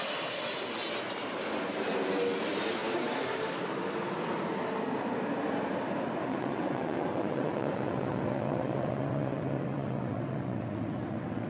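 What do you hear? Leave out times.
Twin-engine widebody jet airliner on final approach passing low overhead.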